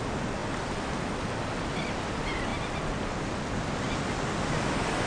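Steady surf and wind noise on the beach, with a few faint bird calls about one and a half to two and a half seconds in.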